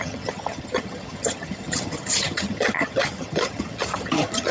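Close-miked chewing of rice and salad: a scatter of short, faint crunches and wet mouth clicks, growing busier about halfway through.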